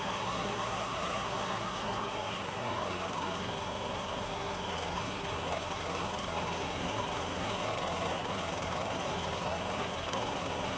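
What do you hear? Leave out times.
Troy Bilt Bronco lawn tractor's Kohler Courage engine starting after sitting for years.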